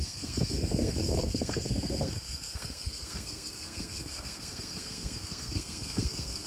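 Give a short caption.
Steady high-pitched chorus of insects chirring in rural fields at dusk.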